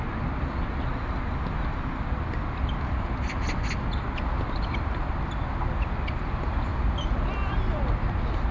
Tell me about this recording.
sitting in the Park, Pedestrian, Traffic Sound, A lot of people riding bicycles through, Birds singing, Distant drums, Tennis Sound, Binaural recordings, ( Proposal to turn up the volume ), Zoom H4n+ Soundman OKM II